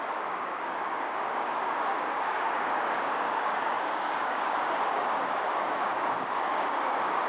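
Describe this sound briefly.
Steady street traffic noise, mostly the hiss of car tyres on the road, swelling and easing slowly.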